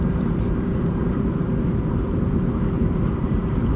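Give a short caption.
Steady low mechanical drone with a constant humming tone, from a ship's machinery in the harbour, over a wash of wind and water.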